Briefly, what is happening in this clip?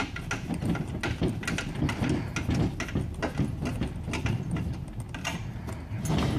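Small metal clicks and clinks of a nut driver tightening nuts onto bolts through a folding stool's steel leg frame.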